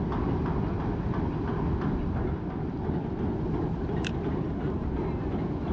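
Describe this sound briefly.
Chain ferry running close by: a steady low rumble of its engines and hauling chains, with a few faint clicks.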